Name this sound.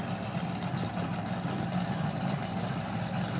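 car engine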